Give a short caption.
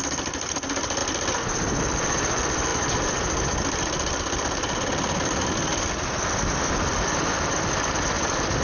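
A go-kart's small single-cylinder four-stroke engine running as the kart drives along, with wind rushing over the microphone.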